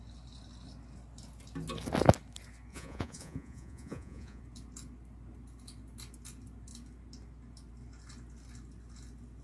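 A katydid chewing a robber fly: faint crunching and scattered small clicks, with a short louder clatter about two seconds in and a few sharper clicks just after.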